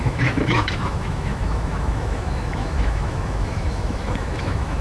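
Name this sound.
dog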